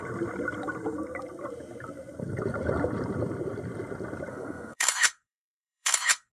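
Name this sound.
underwater ambience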